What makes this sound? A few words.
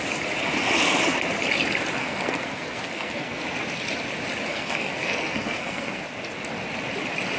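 surf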